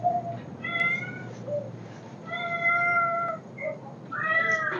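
A domestic cat meowing three times: a short meow, then a longer steady one, then one that falls in pitch at its end.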